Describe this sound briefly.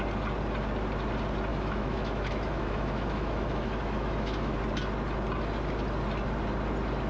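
Tractor engine running steadily under load as it pulls a Samco corn planter laying plastic mulch, with scattered light clicks and knocks from the planter.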